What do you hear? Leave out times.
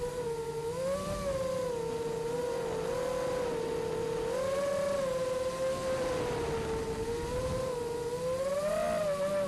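FPV quadcopter's electric motors and propellers whining.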